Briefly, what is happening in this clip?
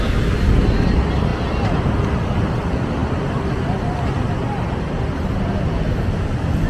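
City street ambience beside a busy road: steady traffic noise.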